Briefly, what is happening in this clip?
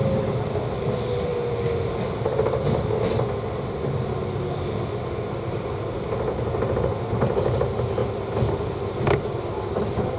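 Running noise heard inside the passenger cabin of a JR East 185-series electric train under way.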